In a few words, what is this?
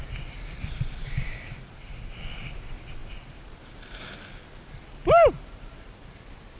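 wind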